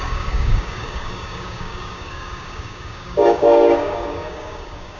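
Two short blasts of a train's multi-tone chime signal, a brief toot and then a slightly longer one, about three and a half seconds in, over the low rumble of a passing train.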